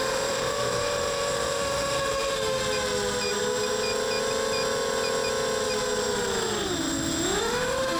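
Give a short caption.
ZMR quadcopter's brushless motors and propellers whining, picked up by the onboard camera, a steady pitched whine that wavers slightly with throttle.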